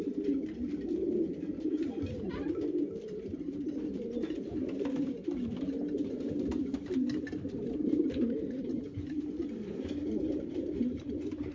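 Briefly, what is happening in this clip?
Many racing-pigeon cocks cooing together, a dense, continuous chorus of overlapping low coos. The cocks are calling to their hens from the nest bowls, roused in courtship.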